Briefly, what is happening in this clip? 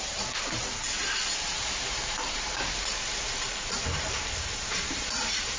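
Chicken pieces with onion and capsicum sizzling in a wok as a slotted spatula stir-fries them, with irregular scrapes and taps of the spatula against the pan over a steady frying hiss.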